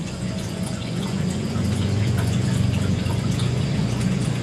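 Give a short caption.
Aquarium water bubbling and dripping from the tank's aeration, over a steady low hum.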